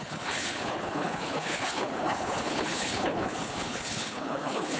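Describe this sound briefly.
Narrow-gauge steam train running.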